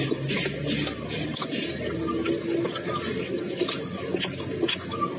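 A man chewing fried chicken nuggets close to the microphone: scattered sharp mouth clicks and smacks throughout, with one louder click about a second in.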